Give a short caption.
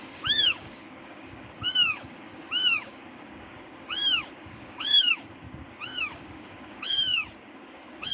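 Very young kitten meowing over and over for its mother, a super high, thin call.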